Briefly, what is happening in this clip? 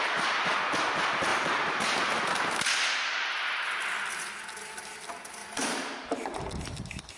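A long row of wooden Euro pallets toppling like dominoes onto a concrete floor.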